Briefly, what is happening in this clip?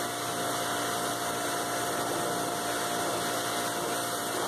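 Stihl RE 109 electric pressure washer running steadily: its motor and pump hum under the hiss of the water jet while rinsing a car with plain water before the soap.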